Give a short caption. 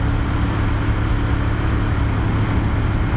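Ducati Monster 1200S's L-twin engine running steadily on the road, with wind rush at the helmet.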